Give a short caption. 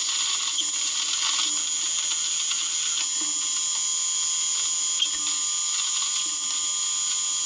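Metal lathe cutting a round metal bar, running steadily with a high hiss and whine from the cut.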